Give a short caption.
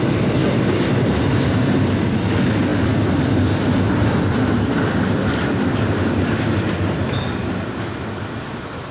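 Double-stack container freight train rolling past at a grade crossing: a steady rumble with clickety-clack of wheels over the rails.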